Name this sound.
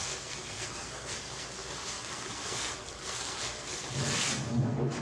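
packaging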